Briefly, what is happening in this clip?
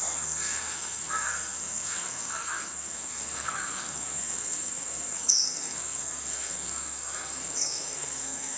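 A steady, high-pitched chorus of insects with no break.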